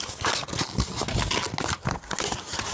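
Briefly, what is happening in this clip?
Paper leaflets and a clear plastic blister tray from a toy's packaging being handled, rustling and crinkling with many irregular clicks and crackles.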